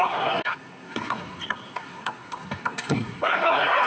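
A table tennis rally: the sharp clicks of a celluloid-type ball struck by bats and bouncing on the table, a few tenths of a second to half a second apart. Voices react briefly at the start and again near the end as the point is won.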